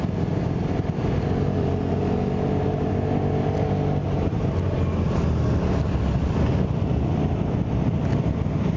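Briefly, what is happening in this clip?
A Vespa scooter's engine running steadily under way, mixed with the engines of motorcycles riding close behind.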